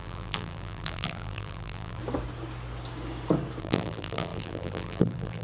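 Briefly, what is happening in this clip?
Aquarium water splashing and dripping as a mesh fish net is swept through a tank and lifted out, in a series of irregular splashes. A steady low hum runs underneath.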